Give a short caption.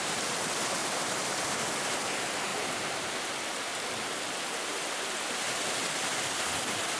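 Sea surf washing on a sandy shore.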